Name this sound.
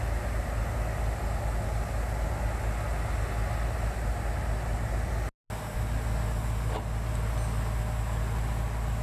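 concrete pump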